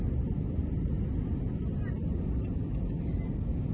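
Steady low rumble of a jet airliner's engines and rushing air, heard inside the passenger cabin during the descent.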